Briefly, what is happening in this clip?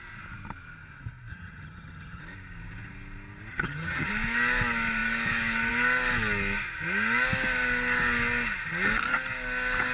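Polaris Pro RMK Assault snowmobile's two-stroke engine revving hard in about half a dozen bursts, each rising quickly and holding high before dropping back to idle. The sled is stuck in deep powder and the rider is throttling to free it.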